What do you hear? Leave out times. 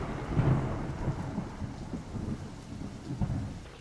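Thunderstorm.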